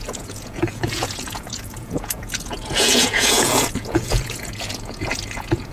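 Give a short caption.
A person slurping noodles up close.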